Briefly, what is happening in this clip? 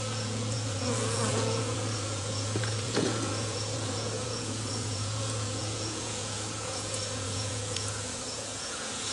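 Honeybees buzzing as they fly around an opened top-bar hive.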